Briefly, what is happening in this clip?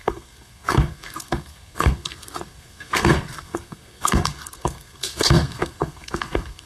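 Thick, glossy blue slime being pressed, poked and folded by hand, giving irregular sticky clicks and pops, some in quick clusters.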